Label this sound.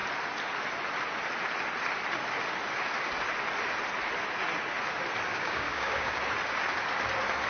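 applause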